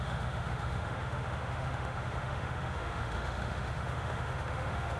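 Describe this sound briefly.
Fiat 513R tractor engine running steadily while pulling a six-furrow plough through a field.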